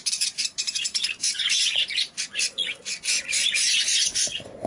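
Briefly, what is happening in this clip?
Budgerigars chattering and warbling: a fast, high, continuous twittering of chirps, broken by a few short lulls.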